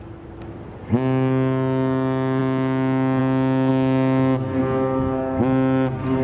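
Great Lakes freighter Wilfred Sykes sounding its ship's horn in salute. One deep, loud blast comes in about a second in and holds for about three and a half seconds, then goes on as shorter blasts with brief breaks in which the pitch sags.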